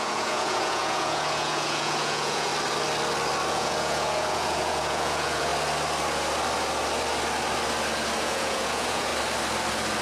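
Loud rush of churning water mixed with the steady hum of a sand barge's engine as it pushes through a sluice gate against a strong current. The sound fades near the end as the barge moves off.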